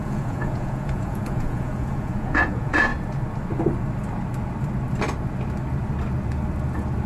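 Cookware clatter while stir-frying: two sharp, ringing knocks of a utensil against the pan come close together about two and a half seconds in, and two fainter knocks follow, over a steady low background rumble.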